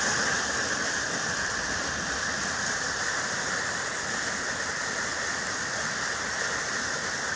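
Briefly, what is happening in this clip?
A fast, muddy mountain stream swollen with snowmelt rushes over rocks in a loud, steady rush of water.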